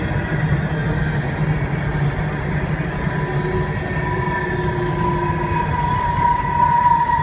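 Loaded coal hopper cars of a long freight train rolling past at speed, a steady rumble of wheels on rail. From about three seconds in, a high, steady wheel squeal rises over the rumble and grows louder toward the end.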